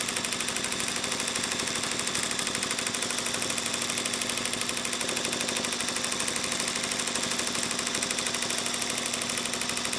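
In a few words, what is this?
quilting machine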